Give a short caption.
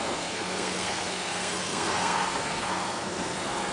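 Pressure washer spraying mud off a car's bodywork: the high-pressure water jet makes a loud, continuous hiss that changes as it sweeps from the bumper to the rear window, over the steady low hum of the machine's motor and pump.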